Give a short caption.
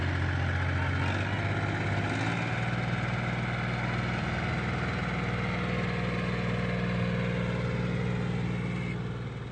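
TAFE tractor's diesel engine running steadily.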